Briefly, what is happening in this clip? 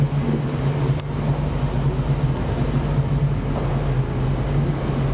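Engine of a tour vehicle pulling a cave tram, running steadily with a low hum whose pitch steps up and down a few times as its speed changes.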